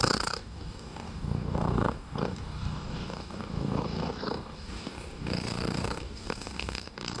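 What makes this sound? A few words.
cat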